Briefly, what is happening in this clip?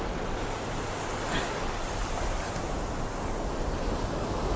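Ocean surf washing steadily up the beach, an even rushing noise with a low wind rumble on the microphone.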